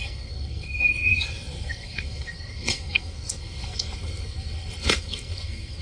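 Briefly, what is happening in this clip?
Steady high-pitched insect drone with short bird chirps now and then, broken by a few sharp clicks or snaps.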